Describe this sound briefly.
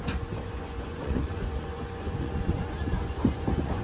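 Mumbai suburban electric local train running, its wheels clattering and knocking over rail joints in an uneven run of clicks over a heavy rumble, with a faint steady hum beneath.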